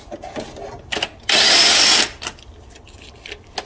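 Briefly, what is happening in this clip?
Scattered clicks, taps and knocks of tools and parts being handled around the ignition coils and spark plug wells of a Nissan 3.5 V6 during a spark plug change.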